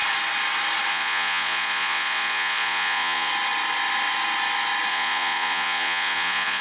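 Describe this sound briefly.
Metal-turning lathe taking a turning pass of 1.5 mm off the diameter: a steady, high-pitched hiss of the cut with steady tones in it. It holds level.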